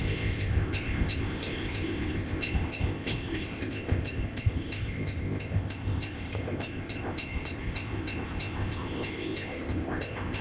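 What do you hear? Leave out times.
Union Pacific double-stack intermodal freight train passing close by.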